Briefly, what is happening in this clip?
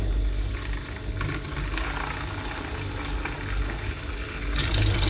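Handheld battery-powered milk frother running, its wire whisk spinning in a small plastic tub of powdered lorikeet food and water; a small-motor whir whose loudness rises and falls as the whisk is moved around.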